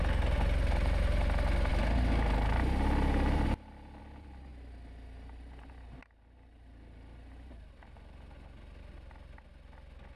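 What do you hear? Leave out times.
A 2009 BMW R1200RT's boxer-twin engine running loudly just after starting, as the bike moves off.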